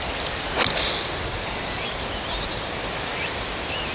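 A golf club striking a golf ball off the fairway: one sharp, crisp click a little under a second in, followed by faint outdoor background.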